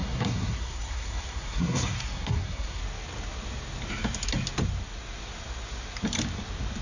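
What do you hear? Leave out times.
Hand wrench being worked on a seat-mount bolt.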